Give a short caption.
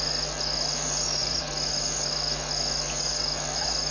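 Night insect chorus: a high, evenly pulsing chirring over a steady low hum.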